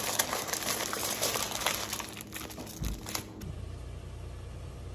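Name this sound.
crinkling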